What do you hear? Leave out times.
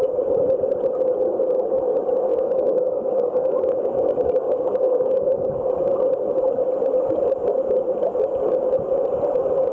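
Muffled underwater noise picked up by a submerged camera.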